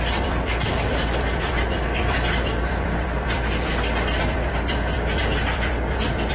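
A kitten playing with a wand cat toy: faint irregular rustling and light ticking from the dangling lure and small paws, with one soft knock about half a second in.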